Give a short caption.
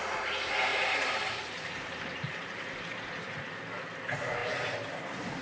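Water rushing through a freshly opened ball valve into the empty housings of a three-stage whole-house water filter as they fill.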